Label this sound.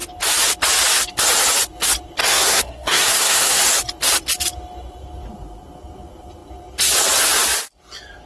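airbrush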